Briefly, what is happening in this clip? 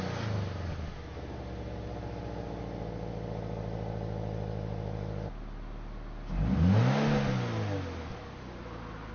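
Subaru BRZ's flat-four boxer engine heard at the tailpipes. With the fully stock exhaust it runs at a steady fast idle just after a cold start; after a brief drop it idles again.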